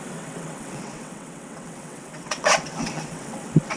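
Handling noise from a Ruger SFAR .308 rifle at the bench after a string of fire: a short clatter about two and a half seconds in, then a brief low knock near the end as the rifle is set down on the rest.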